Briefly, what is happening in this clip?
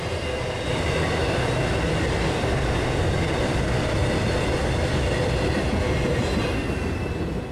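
Norfolk Southern intermodal freight train passing close by, its steel wheels rumbling on the rails with a faint high steady ringing.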